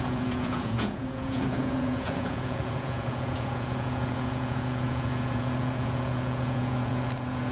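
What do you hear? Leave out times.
Mercedes-Benz MBE900 6.4-litre inline-six turbo diesel of a 2007 Freightliner M2 refuse truck running at a steady speed.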